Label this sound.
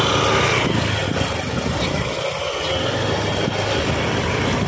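scooter engine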